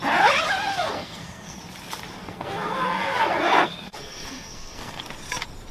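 Zip on the door of a pop-up camouflage hide being pulled twice, each pull a rasp of about a second that rises and falls in pitch, with small rustles and clicks of handling between and after.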